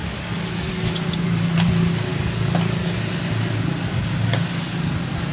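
A steady low mechanical hum, like a motor running, with a few light clicks as a plastic two-pin plug and its white cable are handled.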